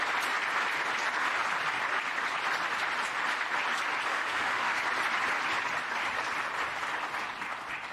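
Congregation applauding with steady clapping, dying away near the end.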